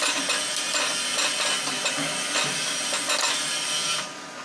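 Wooden chopsticks clicking and tapping against a metal pot and plate while boiled chicken and corn are lifted out of the stock: scattered light knocks, one louder near the end, over a faint steady hiss that stops shortly before the end.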